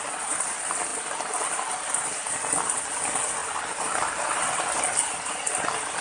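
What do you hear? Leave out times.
Water flowing steadily over rocks in a small cascade, a continuous even splashing.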